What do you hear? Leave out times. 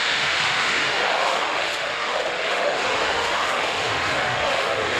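Eurofighter Typhoon fighter jet's engines running at high power on the take-off roll.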